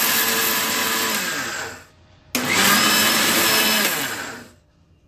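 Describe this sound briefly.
Electric mixer grinder with a stainless steel jar run in short pulses.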